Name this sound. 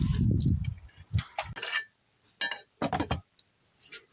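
metal clinking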